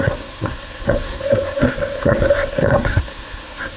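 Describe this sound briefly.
Muffled underwater sound picked up by a camera underwater.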